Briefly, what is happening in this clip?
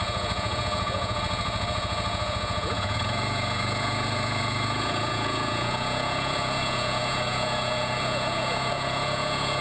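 Quad ATV engine running close to the rack-mounted microphone as the machine rides along a dirt trail.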